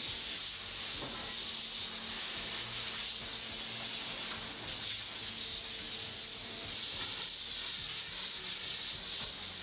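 Steady hissing noise over a low, even machinery hum from heavy forging-plant equipment, with no distinct strikes or pauses.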